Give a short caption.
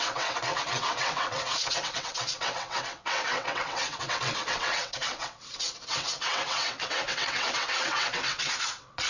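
A tool rubbed and scratched across watercolour paper, lifting out lights in the painting. It is a steady scratchy scrubbing.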